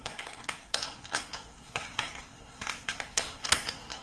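Keys clicking on a computer keyboard as someone types, in irregular runs of a few keystrokes a second.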